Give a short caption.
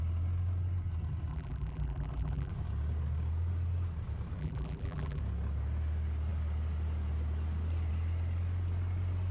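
Side-by-side UTV driving over a rough dirt farm track: a steady engine drone whose low hum shifts in pitch a few times as the speed changes.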